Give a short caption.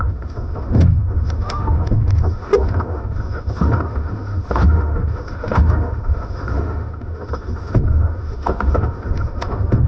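Va'a (outrigger canoe) paddling at sprint pace: a steady rhythm of paddle strokes splashing and pulling through the water, over a continuous low rush of water along the hull.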